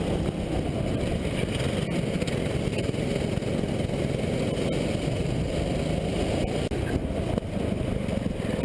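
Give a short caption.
Rental racing go-kart's engine running hard under the onboard camera.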